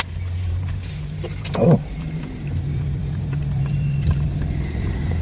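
Motor vehicle engine running with a steady low hum, heard from inside a van's cabin, slowly growing louder. A single click comes shortly after the start.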